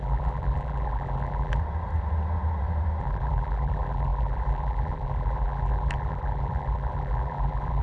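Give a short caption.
Steady cabin noise of an Airbus A319 in flight, heard at a window seat over the wing: a continuous deep drone of the engines and airflow.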